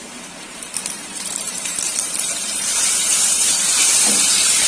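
Soaked chickpeas frying in hot refined oil in a kadhai, sizzling and spitting, with a few sharp crackles; the sizzle grows steadily louder from about a second in as the wet chickpeas heat up.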